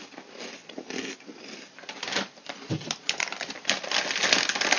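Plastic crisp packet of onion ring snacks crinkling and crackling as it is squeezed and handled, getting denser and louder near the end.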